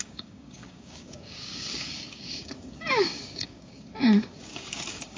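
Someone biting into and eating a fried ricotta-filled pastry: small mouth clicks and smacks, breathing through the nose and the rustle of its paper wrapper, with two short squeaky sounds sliding down in pitch about two and a half and three and a half seconds in, the second the loudest.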